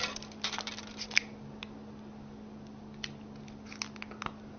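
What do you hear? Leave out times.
Thin foil wrapper of a Kinder Surprise chocolate egg crinkling and tearing as it is peeled off by hand.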